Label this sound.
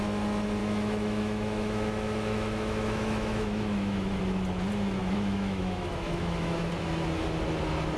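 race car engine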